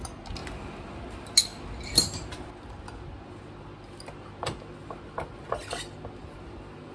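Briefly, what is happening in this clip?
Hand socket ratchet clicking in short runs as it turns the mounting bolts of a cast-iron bench vise, with occasional sharper knocks of metal and wood being handled.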